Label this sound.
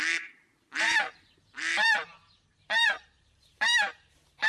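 duck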